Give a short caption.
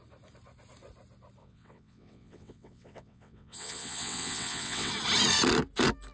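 Cordless drill driving screws through metal corner brackets into cedar boards.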